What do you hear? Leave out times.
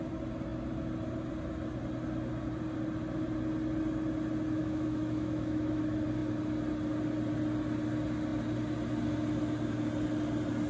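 Turbo-intercooled diesel engine of a UD Trucks dump truck running steadily at low revs, growing louder as the truck draws near.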